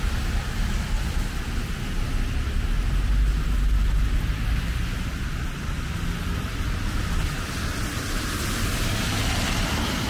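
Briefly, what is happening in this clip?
Road traffic passing on wet asphalt: steady tyre hiss and engine rumble from cars going by.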